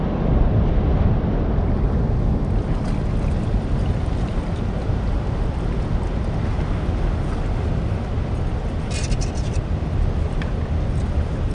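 Wind buffeting the microphone over the steady rush of churning dam tailwater, with a couple of brief clicks about two-thirds of the way through.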